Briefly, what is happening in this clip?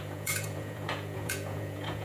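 Candy Grand'O Vita washing machine turning its drum in a wash tumble.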